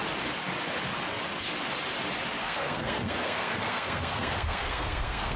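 Water rushing steadily down an open tube water slide's flume, heard as an even hiss. From about three seconds in, low rumbling gusts of wind on the microphone build up as the rider's tube gets moving.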